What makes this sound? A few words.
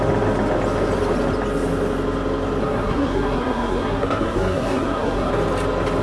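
track loader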